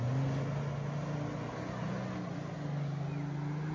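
Jeep Wrangler engine revving and labouring under load as it climbs out of a creek crossing, its note wavering up and down, over the steady rush of fast-flowing creek water.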